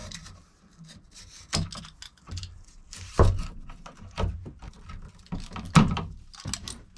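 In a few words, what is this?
hammer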